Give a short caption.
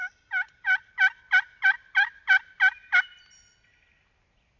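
Wild turkey calling.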